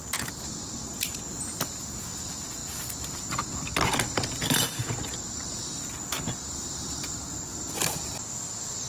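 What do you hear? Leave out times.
Plastic toolbox being unpacked.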